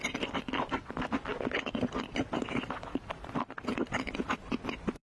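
Close-miked snacking sounds: dense crackling and clicking, cutting off suddenly about four and a half seconds in.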